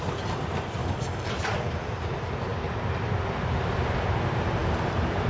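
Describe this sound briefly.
MARC MP36PH-3C diesel locomotive's 16-cylinder EMD 645 engine rumbling steadily at the platform.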